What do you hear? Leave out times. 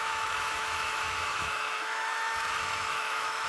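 Electric drill spinning a wheel attachment at a steady speed, a constant whine with a grinding hiss, as the wheel is pressed against a snack cake frozen hard in liquid nitrogen.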